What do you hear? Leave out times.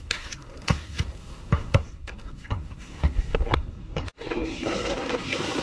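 Irregular knocks and scrapes of a curved blade cutting raw pork against a wooden block.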